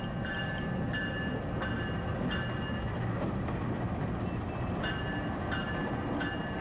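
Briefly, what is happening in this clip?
An Indonesian locomotive's horn blast.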